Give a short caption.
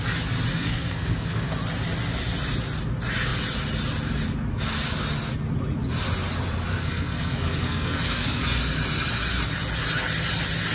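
Garden hose spraying water onto a wet dog's coat during a rinse, a steady hiss with water splashing onto concrete.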